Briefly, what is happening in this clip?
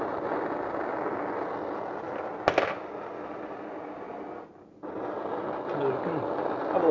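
Gas blowtorch flame running steadily as it heats an aluminium housing to flow solder into a bushing's threads.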